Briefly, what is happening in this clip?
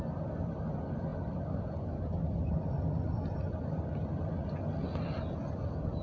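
Chevrolet Astro van driving along, its engine and road noise making a steady low drone inside the cabin.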